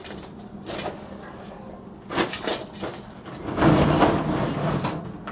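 Knocks and clatter of things being handled and moved, with a louder rattling scrape lasting about a second and a half, starting about four seconds in.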